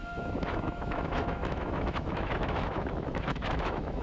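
Strong wind buffeting the camera microphone: a loud, steady low rumble broken by irregular gusts.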